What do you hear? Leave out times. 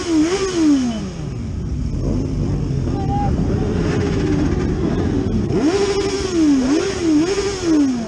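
A large group of motorcycles riding slowly together, heard from one of the bikes. Their engines run steadily.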